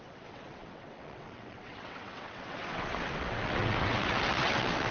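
Sea surf and wind around rocky islets: a faint rushing that swells into a loud wash of noise about three seconds in.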